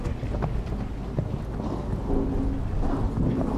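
Wind buffeting the microphone in a steady low rumble, with a few scattered soft thuds from a horse's hooves cantering on arena sand.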